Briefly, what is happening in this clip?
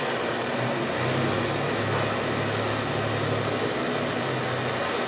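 Propane torch on a small blue cylinder burning with a steady hiss.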